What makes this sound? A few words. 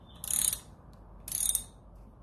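ratchet wrench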